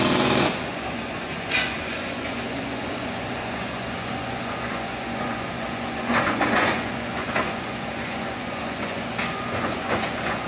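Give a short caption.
Concrete breaker hammering at a demolition site, in several loud stretches.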